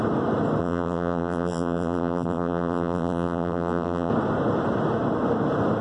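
Steady road and tyre noise inside a car's cabin while driving at highway speed.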